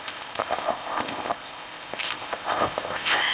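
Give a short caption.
Cut drumstick pieces tipped by hand from a steel plate into simmering sambar in a clay pot: scattered soft plops and light taps.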